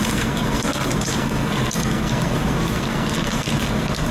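Steady low rumble of a gas burner heating a pan of oil, with scattered small crackling pops.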